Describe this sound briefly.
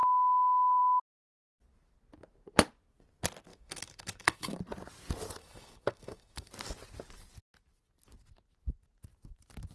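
A brief burst of TV static.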